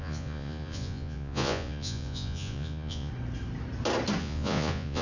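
A few sharp knocks and clanks over a steady low hum: one about one and a half seconds in, then a louder cluster of four near the end.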